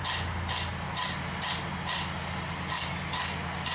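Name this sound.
chips in bowl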